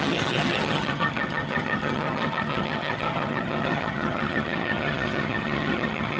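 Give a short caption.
NZR Ww class 4-6-4T tank steam locomotive running, its exhaust beating in a steady rhythm over a hiss of steam.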